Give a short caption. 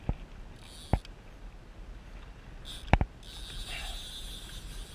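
Choppy seawater slapping and splashing against a plastic kayak hull, with wind rumbling on the microphone.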